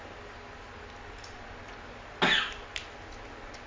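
A person coughs once, a short sharp cough a little past halfway, over faint clicks of eating and utensils.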